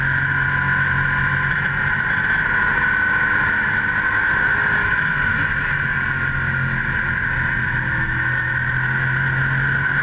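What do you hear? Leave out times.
Modified stock car's carbureted V8 racing engine, heard on board, running hard at racing speed. Its note rises and falls as the car laps the oval.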